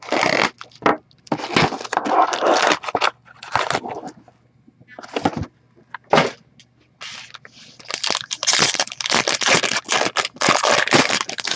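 Hands tearing open a cardboard hockey card box and then crinkling and ripping the foil wrappers of the card packs inside: a string of short ripping, crinkling bursts, sparse at first and busiest just after the middle.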